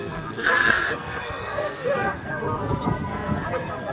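Footballers shouting and cheering in celebration at the end of the match, with one loud shout about half a second in over the general babble of voices.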